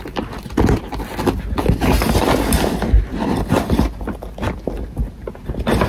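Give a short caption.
Close handling noise of a keychain being threaded onto a backpack.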